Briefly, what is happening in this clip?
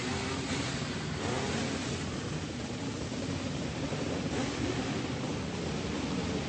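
A pack of 500cc cage karts racing on a dirt oval, several engines running at once, their pitch wavering up and down as they accelerate and lift through the turns.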